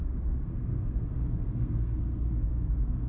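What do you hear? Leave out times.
Mazda ND Roadster's four-cylinder engine running under way, heard on board over tyre and road noise.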